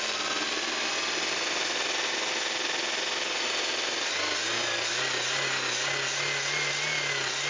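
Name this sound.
car engine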